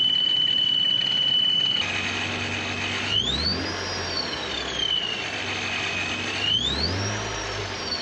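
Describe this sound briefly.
A ProCharger centrifugal supercharger on a Toyota Tacoma's engine, idling with a steady high whine over the engine hum.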